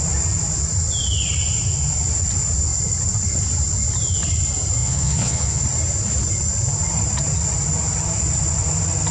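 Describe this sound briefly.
A steady, high-pitched insect drone.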